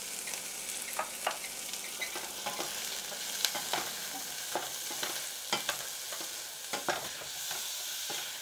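Broccoli florets and onion sautéing in butter in a stainless steel saucepan, a steady sizzle, while a wooden spatula stirs them and knocks against the pan at irregular intervals.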